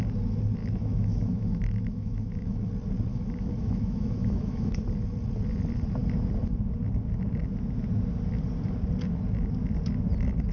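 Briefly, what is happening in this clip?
Steady low wind rumble on the microphone of a camera riding on a moving road bike, mixed with the hiss of its tyres on the asphalt.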